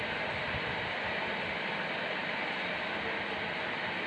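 Steady background noise, an even hiss with a low rumble under it, and one faint low thump just under a second in.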